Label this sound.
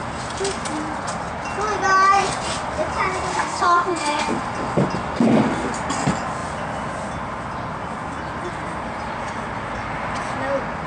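ambience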